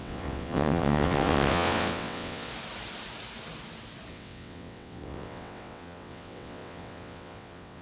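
Coal pouring out through the bottom doors of an HAA hopper wagon into the discharge pit below: a rushing noise that swells about half a second in, is loudest for about a second, then fades to a lower, steady rush as the flow eases.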